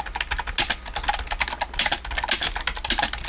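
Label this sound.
keyboard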